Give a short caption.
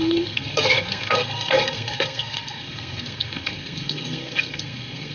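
Chopped garlic sizzling in a metal wok over a wood fire.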